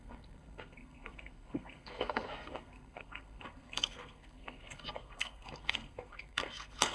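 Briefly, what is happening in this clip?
Close-up chewing and crunching of a spicy pork yam sai tan salad with fresh vegetables, mixed with the small clicks and scrapes of a metal fork and spoon against a metal tray.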